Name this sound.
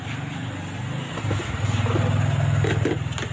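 motorcycle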